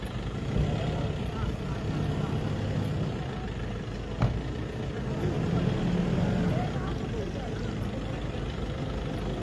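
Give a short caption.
Pickup truck engines running at low speed, with a steady hum and people's voices murmuring around them.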